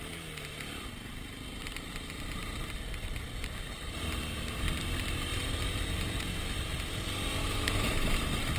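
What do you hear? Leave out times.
Dirt bike engine running at low revs on a downhill gravel descent.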